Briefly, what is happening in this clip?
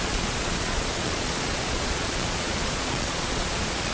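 Steady pink noise: an even, unchanging hiss with no events in it, used as a sleep-masking sound.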